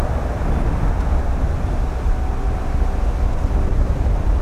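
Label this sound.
jet airliner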